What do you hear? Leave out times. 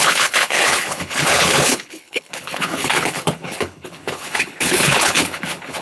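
A cardboard shipping box being opened by hand: tape tearing and cardboard flaps and paper packing rustling and crinkling in long spells.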